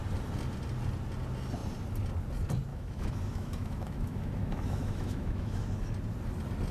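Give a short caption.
1950 DeSoto's flathead straight-six heard from inside the cabin while driving, its note climbing slowly as the car gathers speed.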